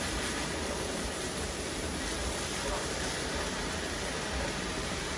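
Steady hiss of rice frying and cooking in a pan on a gas hob while it is stirred with a wooden spatula.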